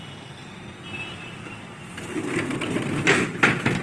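Steady city traffic noise coming in through an open window, then from about two seconds in a sliding window is pushed along its track, scraping, with several sharp clacks and rattles.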